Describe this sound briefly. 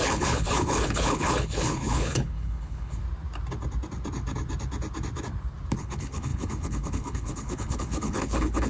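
Colored pencil shading on paper.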